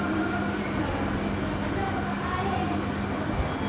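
A steady low hum over an even background noise, with faint wavering voice-like sounds in the background.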